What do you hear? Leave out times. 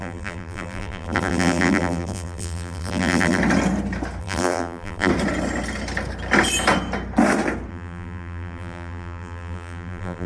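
Heavy steel tie-down chains handled on a wooden trailer deck.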